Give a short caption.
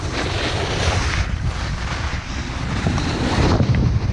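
Wind buffeting an action-camera microphone during a downhill snowboard run, a constant low rumble. The hiss of snowboard edges scraping over groomed snow swells up several times as the riders carve turns.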